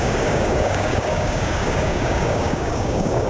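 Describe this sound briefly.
Loud, steady wind buffeting the microphone at downhill speed, mixed with the rumble of skateboard wheels rolling on a rough concrete road.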